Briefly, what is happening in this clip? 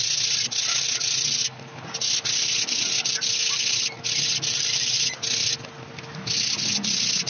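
Fine sandpaper rubbed by hand back and forth across the black stone inlay set in a stainless steel ring, smoothing the stone.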